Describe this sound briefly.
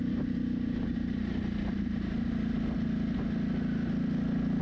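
Ducati Monster 937's L-twin engine running through an aftermarket Mivv exhaust with the dB killer removed, heard from on the bike while riding.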